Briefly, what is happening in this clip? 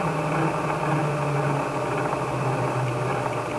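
Model helicopter engine running slowly on the ground with a steady noisy whir.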